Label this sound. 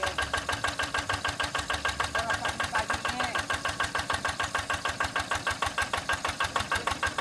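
tractor engine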